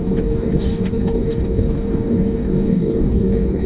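Jet airliner's engines at taxi power heard from inside the cabin: a steady drone with a constant hum, and a few light clicks and rattles as the plane rolls along.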